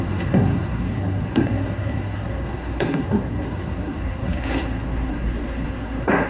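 A metal ladle and spatula stir a simmering tomato-and-chili sauce in a frying pan, with several sharp knocks and clinks of the utensil against the pan, the loudest near the end. Under it runs a steady low hum.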